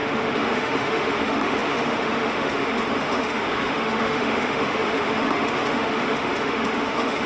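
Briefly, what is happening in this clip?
Steady room hum.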